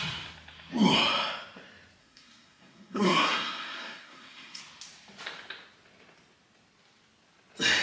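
Grunts and forceful breaths of a man straining hard in an arm-wrestling pull: four loud separate bursts, some voiced and falling in pitch, some breathy.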